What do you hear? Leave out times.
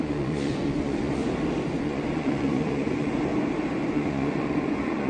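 Madrid Metro Line 6 electric train pulling out of the station, its traction motors whining up in pitch as it accelerates, over a steady rolling rumble that echoes in the tunnel.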